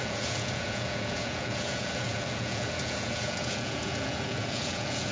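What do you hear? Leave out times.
Potato wedges and onions sizzling in a nonstick frying pan as a spatula stirs and tosses them, with a few brief scrapes. A steady mechanical hum runs underneath.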